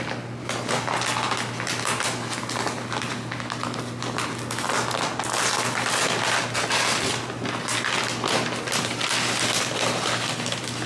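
Plant shipping packaging being unwrapped by hand: paper and tape crinkling and rustling in irregular crackles, busiest around the middle.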